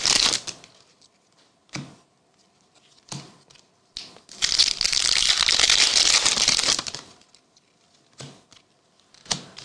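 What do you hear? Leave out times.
Foil wrappers of trading-card packs being torn open and crinkled by hand, in three long bouts of rustling tearing, with a few faint clicks in the quiet gaps between.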